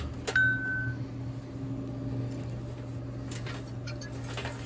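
A cable being pulled out through a vending machine's door, with faint clicks and scrapes of the cable and the machine's parts. Under it runs a steady low hum, and a short high beep sounds about half a second in.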